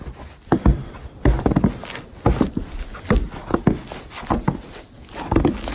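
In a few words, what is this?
footsteps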